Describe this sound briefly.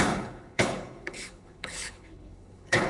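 Kitchen cleaver knocking on a cutting board as shallots are smashed and chopped: about a dozen irregular sharp knocks, a few of them harder.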